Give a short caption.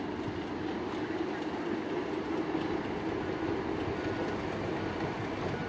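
A diesel-hauled train approaching and passing.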